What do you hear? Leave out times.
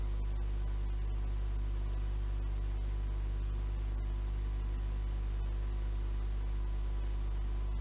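Steady mains hum with tape hiss from playback of an old 7-inch reel-to-reel tape, with no programme sound on it. The sound dips for an instant a few times.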